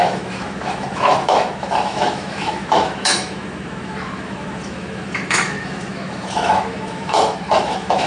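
A spoon clinking and scraping against a bowl in short, irregular strokes as a mixture is stirred.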